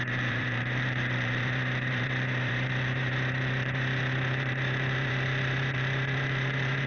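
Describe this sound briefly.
The filming vehicle's engine droning steadily at an unchanging cruising speed, mixed with a constant rush of wind and wet-road noise.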